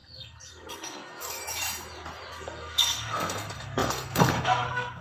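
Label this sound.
bird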